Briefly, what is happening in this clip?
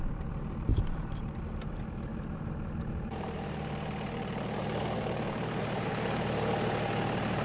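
Pickup truck engine idling steadily: a continuous low hum.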